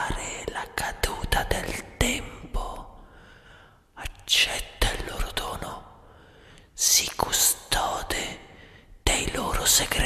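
Whispered voice opening a black metal track: short hoarse whispered phrases come one after another with quiet gaps between them, and no instruments are playing.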